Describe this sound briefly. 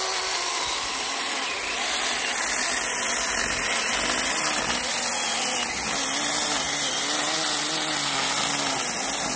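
Saker battery-powered mini chainsaw running continuously as its chain cuts through a knotty limb about six inches thick, larger than the saw's recommended four-inch capacity. The motor's pitch wavers up and down as the load on the chain changes.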